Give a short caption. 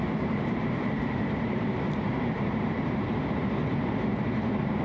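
A W7 series Hokuriku Shinkansen train running at speed, heard from inside the passenger cabin: a steady rumble and rush with a faint, steady high tone.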